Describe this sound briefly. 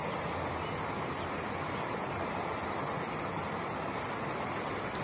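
Steady rush of flowing creek water, an even noise that neither rises nor falls.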